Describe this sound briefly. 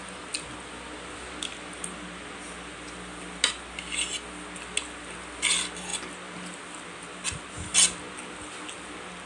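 Metal knife and fork clinking and scraping on a plate while cutting fried beef meatballs, in scattered light taps.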